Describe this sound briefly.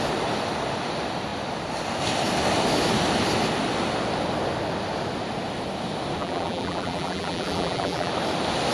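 Heavy surf breaking on a beach.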